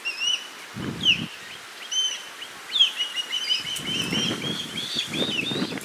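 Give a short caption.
Osprey fledgling begging.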